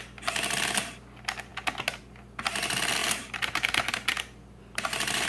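Sharp EL-1750V printing adding machine in use: clicks of its number keys being pressed, each round of entries followed by a short, fast run of the printer printing a line, three times over. The printer is fairly quiet.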